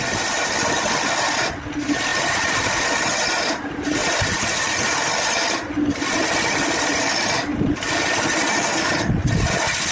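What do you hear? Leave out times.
Burt wood lathe spinning a large wooden cylinder while a hand-held turning tool cuts its surface: a steady scraping hiss over the lathe's running tone.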